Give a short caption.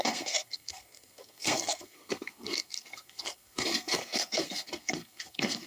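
Cardboard box of in-shell pistachios being handled and its lid tab worked open with the fingers.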